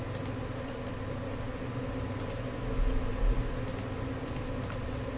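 Computer mouse clicking: several short, sharp clicks, some in quick pairs, spaced irregularly over a faint steady hum.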